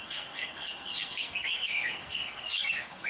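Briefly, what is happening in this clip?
Red-whiskered bulbuls singing and calling back and forth, a continuous run of short, bright chirps and warbled phrases, as a caged decoy bulbul and a wild bird answer each other at a trap.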